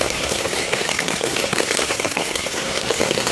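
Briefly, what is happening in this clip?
Steady rain: an even hiss dotted with the ticks of single drops.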